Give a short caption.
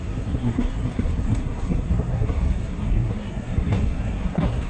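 Passenger train coach running along the track, heard from its open doorway: a steady low rumble with irregular clickety-clack as the wheels cross rail joints.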